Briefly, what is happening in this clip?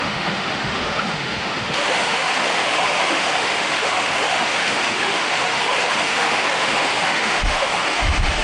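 Shallow river current flowing and rippling past submerged grass at the bank.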